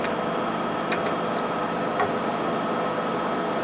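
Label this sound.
riveting machine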